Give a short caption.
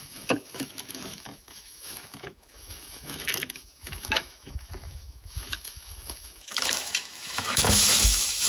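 A wedge being driven into the chainsaw cut of a large fir log.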